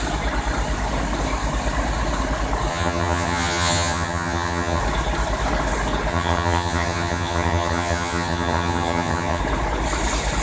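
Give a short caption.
Heavy fire engine running steadily with a low, even engine throb.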